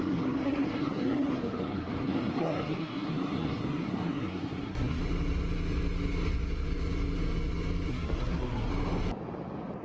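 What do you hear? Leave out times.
Ford Indy four-cam V8 in a 1966 Mustang race car.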